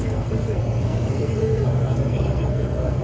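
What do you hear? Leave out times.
Volvo B9TL bus's six-cylinder diesel engine and Voith automatic gearbox heard from inside the saloon, droning steadily as the bus drives along, the pitch slowly rising and falling with speed.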